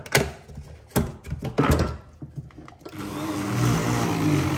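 A few sharp knocks, then about three seconds in the Braun MultiQuick 9 hand blender's motor starts and runs steadily, blending fruit and almonds with oat milk just added to ease the blending.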